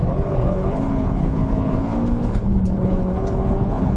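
Rally car's engine running hard, heard from inside the cockpit, its pitch stepping down and climbing again as the driver changes gear and works the throttle, over a heavy low rumble from the tyres and chassis on snow.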